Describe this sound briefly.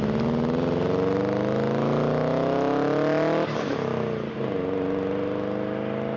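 Subaru Impreza WRX's flat-four engine accelerating hard.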